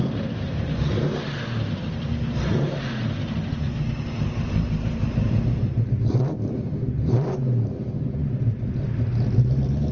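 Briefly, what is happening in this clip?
Hot-rodded Ford 390 V8 with headers and glasspack mufflers revving several times, its pitch climbing and falling.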